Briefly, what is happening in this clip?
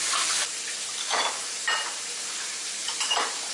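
Plates and cutlery clinking and scraping as dishes are handled at a kitchen sink.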